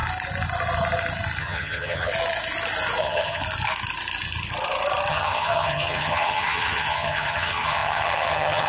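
Several small battery-powered toy fans whirring, with a thin steady whine. About halfway through another fan is switched on and the whirring grows a little louder.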